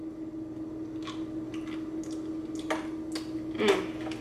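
Someone chewing a bite of a crunchy sprinkle cookie: a handful of short, irregular crunches, the loudest near the end, over a steady low hum.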